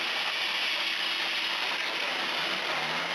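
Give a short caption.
Battery-powered Plarail toy train, a Percy locomotive pulling a wagon, whirring steadily along plastic track.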